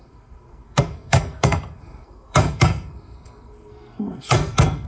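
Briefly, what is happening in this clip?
Slotted metal serving spoon knocking and clinking against the pot and plate in short clusters of sharp taps while rice pulao is dished out. A brief scraping rustle comes between the last two clusters.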